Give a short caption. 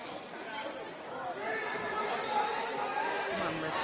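A basketball being dribbled on a hardwood gym court, with spectators' voices and shouts echoing through the gymnasium.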